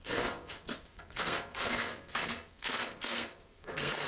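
Cordless drill/driver with a hex bit driving screws into a range's sheet-metal back panel, running in short bursts about two a second.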